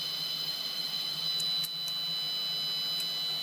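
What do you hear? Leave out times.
Cam-drum cinema automation unit running its stop sequence: a steady machine hum and high whine.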